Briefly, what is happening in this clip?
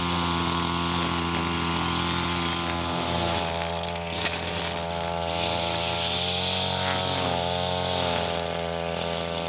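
String trimmer (brush cutter) with a nylon-line head running steadily.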